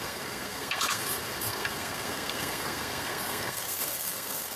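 Food sizzling in a frying pan as it is stirred, with a few sharp clicks of a utensil against the pan about a second in.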